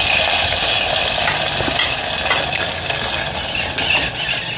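Capiçoba fritter batter frying in hot fat in a pot: a steady sizzle with crackling pops, slowly fading.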